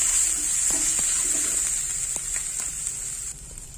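Chopped vegetables and spice powders sizzling in hot mustard oil in a frying pan while a spatula stirs them, with a few light scrapes and taps against the pan. The sizzle drops away suddenly near the end.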